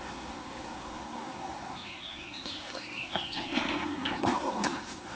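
Woodland background with small birds chirping from about two seconds in, and one sharp knock about four and a half seconds in as a person vaults over a metal barrier pole.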